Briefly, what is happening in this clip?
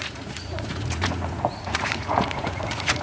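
Footsteps of several people climbing outdoor steps.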